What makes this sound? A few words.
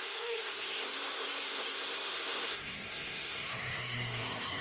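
power tool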